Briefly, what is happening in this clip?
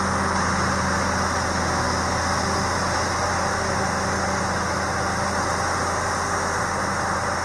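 Railway snow-removal machine's engine running with a steady drone, slowly growing quieter as the machine moves away along the track.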